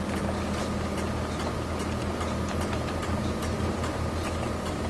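Raindrops ticking irregularly on a hard surface, several a second, over a steady low rumble.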